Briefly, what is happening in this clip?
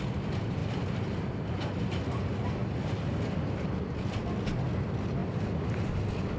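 Porto Metro light-rail train crossing the steel deck of the Dom Luís I bridge: a loud, steady rumble with scattered clicks and clatter from the wheels on the rails.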